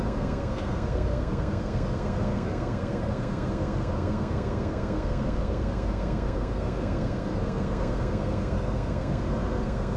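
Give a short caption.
Steady cockpit noise of an aircraft on final approach: even rushing air and engine hum with a few faint steady tones, unchanging in level.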